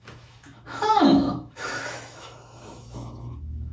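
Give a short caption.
A man's wordless breathing sounds.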